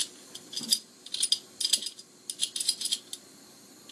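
Flint spark striker scraped again and again at the nozzle of a butane torch, about two sharp metallic rasps a second, throwing sparks without the torch catching.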